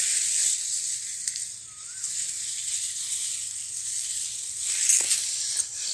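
Dry, ripening rice stalks rustling and brushing against the phone as someone pushes through them: a steady hiss, with a few light snaps and clicks near the end.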